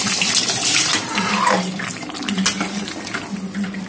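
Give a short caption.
Chicken curry simmering in a metal pot with a steady hiss, while a spoon stirs it, clinking and scraping against the pot.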